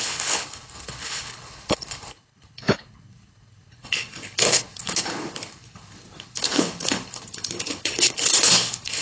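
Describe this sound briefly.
Bubble wrap and plastic packaging crinkling and rustling as glass jars and a food container are unwrapped by hand, in irregular bursts with a brief pause, plus an occasional knock.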